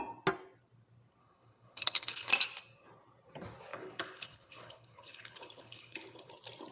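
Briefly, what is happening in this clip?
Washing up at a kitchen sink.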